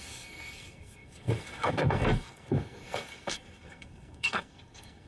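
A car door being opened and shut as someone climbs out: a series of short clicks and knocks, starting about a second in, with a louder pair of knocks just before the end.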